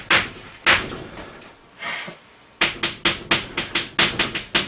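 Chalk writing on a blackboard: sharp taps and short scrapes as characters are written stroke by stroke. Two taps near the start, a pause about a second in, then a quick run of strokes from about three seconds in.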